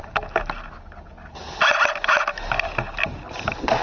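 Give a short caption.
Airsoft guns firing in several bursts of rapid shots, with quieter gaps between.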